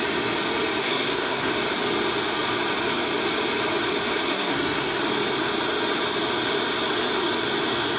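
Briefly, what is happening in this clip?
Gas torch burning steadily with an even hiss of flame and gas.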